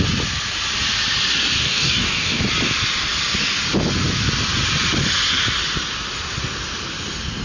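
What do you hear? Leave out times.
Double-headed steam locomotives, led by DR class 50 No. 50 4073, moving slowly with loud steam hissing from the cylinders and uneven low chuffs.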